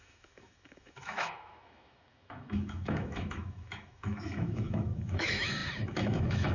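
Knocks and scraping of a hanging tool being fitted against a wooden arena wall, over a steady low rumble of handling, with a brief high squeak about five and a half seconds in.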